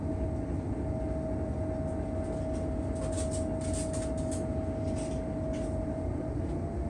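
Steady low drone of a towboat's engines and machinery heard from inside the galley, with a constant hum riding over it. A few faint clinks and rattles come partway through.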